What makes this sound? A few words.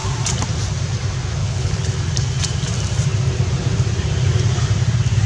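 rumble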